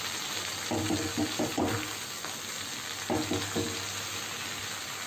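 Chopped water spinach and green amaranth sizzling in hot mustard oil in a kadai while a slotted metal spoon stirs and turns the greens. A steady hiss runs under two clusters of scraping strokes, one about a second in and one about three and a half seconds in.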